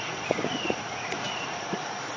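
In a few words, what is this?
train horn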